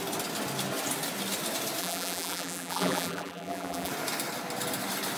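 Automatic chain-link fence weaving machine running: a dense, steady mechanical clatter, with one louder rushing stroke of its working cycle a little under three seconds in.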